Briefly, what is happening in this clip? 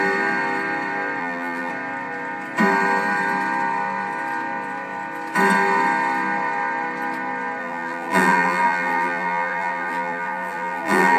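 Emperor 300M grandfather clock striking the hour on its chime rods.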